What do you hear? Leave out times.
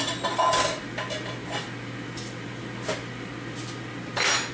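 Kitchen cookware and utensils being handled.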